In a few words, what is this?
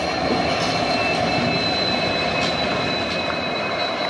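locomotive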